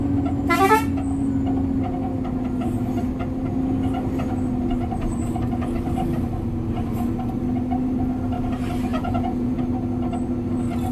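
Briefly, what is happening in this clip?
Concrete mixer truck driving along the road: a steady engine drone with a constant humming tone that barely changes.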